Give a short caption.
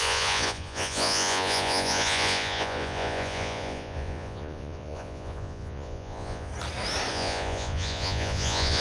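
Arrma Outcast 6S RC monster truck's brushless electric motor whining in repeated bursts as the truck accelerates and lets off, the pitch gliding up and down, under a steady low wind rumble on the microphone.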